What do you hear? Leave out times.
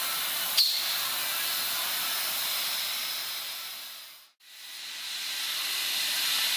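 Steady loud hiss and high whine of running woodworking machinery, with three light knocks.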